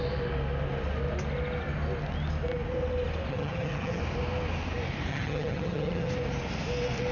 Soundscapes > Urban
Tarragona 13 May 2024 ext ambience
Sounds of pigeons or doves cooing, birds cawing and tweeting, and distant traffic in Tarragona, Spain in 2024. Recording device: Samsung smartphone.
birds, distant-traffic, doves, doves-cooing, pigeons, Spain, Tarragona